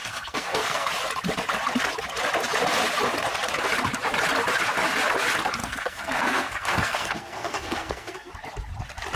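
Water splashing and sloshing in a small concrete swimming pool as two people swim and thrash about. It is loudest in the middle and dies down near the end.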